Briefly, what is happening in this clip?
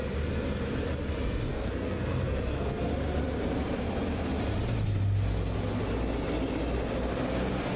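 BRB diesel multiple unit running along the platform and past, its engine humming steadily with wheel and rail noise.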